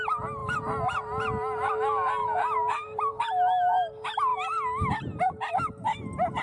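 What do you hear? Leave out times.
Two miniature schnauzers howling in long, wavering calls, set off by a tornado warning siren that holds one steady tone underneath.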